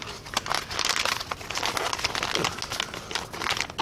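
Glossy plastic sachets of foot peeling masks crinkling and rustling as they are handled, with irregular crackles that are louder about a second in and again near the end.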